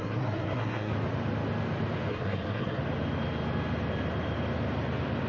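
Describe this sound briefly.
Diesel locomotives of a heavy freight train working upgrade, a steady low engine drone over the rumble of the rolling cars, growing slightly louder. A few faint high squeals come from wheels on the curve.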